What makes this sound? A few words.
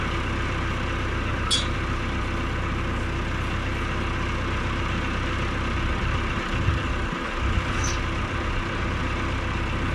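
boom sprayer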